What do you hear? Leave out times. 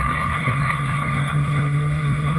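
Snowmobile engine running steadily at speed, a constant low engine drone with a steady high whine over it.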